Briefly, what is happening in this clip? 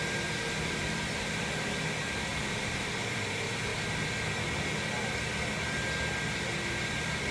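Steady hum and even hiss of arena ventilation fans, with a couple of faint steady tones running through it.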